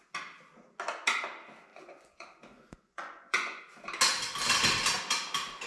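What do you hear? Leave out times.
Round plastic emergency light fitting being worked onto screw heads on a wall: scattered clicks and knocks of plastic and metal.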